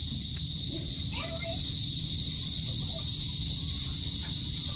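Steady chorus of crickets at dusk, one continuous high-pitched trill.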